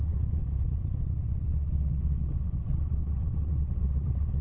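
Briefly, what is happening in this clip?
Motorcycle engine running while riding, under a heavy rumble of wind on the microphone.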